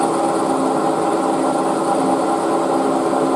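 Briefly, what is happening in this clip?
Milling machine spindle running with an end mill spot-milling a flat on a metal block.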